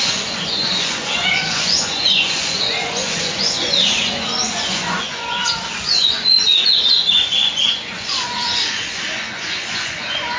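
Small birds chirping: many short, high chirps throughout, with a busier run of chirps about five and a half to six and a half seconds in.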